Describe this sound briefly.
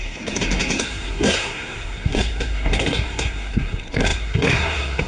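Two-stroke dirt bike engine with a Bill's Pipes expansion chamber revving up and down as it is ridden, its pitch repeatedly rising and falling. Several sharp knocks and clatter come through along the way.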